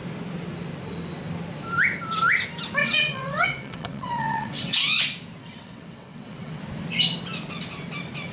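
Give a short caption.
Rose-ringed parakeets (ringneck parrots) squawking.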